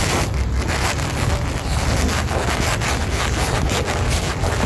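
Footsteps on concrete mixed with rubbing and rustling, over a low steady rumble.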